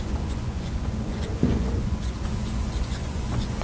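Marker pen writing on a glass lightboard: a quick run of short strokes and taps as letters are drawn.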